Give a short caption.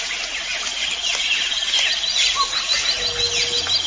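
Natural outdoor ambience.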